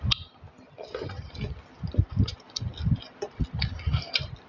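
Close-miked eating sounds: irregular soft chewing and wet mouth noises, with small clicks and squishes of rice being mixed by hand on a steel plate.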